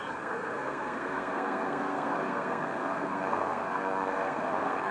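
Electric motor and propeller of a Seagull Models Silence Twister RC plane running up on the ground: a steady whine that creeps slowly higher, then rises sharply at the very end as the throttle is opened for the takeoff roll.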